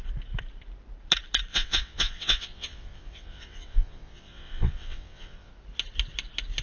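WE Tech GP1799 gas blowback airsoft pistol firing a quick string of about six shots about a second in, each a sharp crack of the slide cycling. Near the end a JG M4A1 electric airsoft rifle fires a short burst, its motor and gearbox humming under rapid clicks.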